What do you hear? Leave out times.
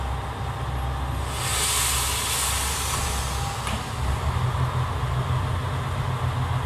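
Diesel train pulling away from the station, its engine running with a steady low rumble.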